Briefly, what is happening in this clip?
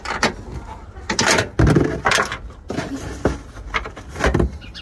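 Irregular clicks, knocks and rattles of hands working inside a car's trunk, handling the trunk-side liner and trim and small tools. They come in two busy spells.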